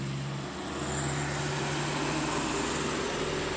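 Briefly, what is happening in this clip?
Trucks and motorcycles driving through a flooded road.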